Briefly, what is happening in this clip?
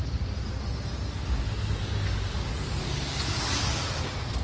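Road traffic on a busy city avenue: a steady rumble of passing cars and trucks.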